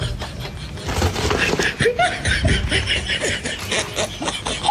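Laughter, picking up about a second in and going on in short breathy gusts.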